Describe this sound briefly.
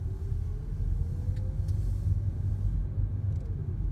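Steady low rumble of a car's road and engine noise, heard inside the cabin as the car rolls slowly.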